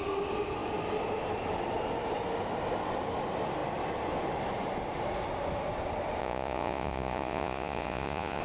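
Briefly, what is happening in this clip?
Seibu Railway electric train pulling out of a subway platform, its motor whine rising in pitch as it accelerates over heavy wheel-on-rail rumble.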